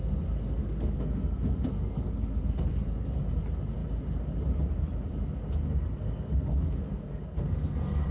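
Akita Shinkansen train running, heard from inside the passenger cabin: a steady low rumble of the wheels on the rails with a few faint knocks.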